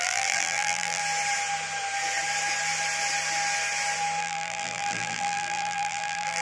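Vibratory bowl feeder running with O-rings on its spiral track, giving a steady, high-pitched whine over a low hum and a hiss.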